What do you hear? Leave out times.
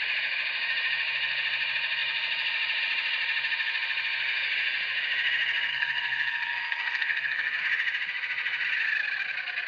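Blade Nano S3 micro RC helicopter's electric motors whining steadily in a hover.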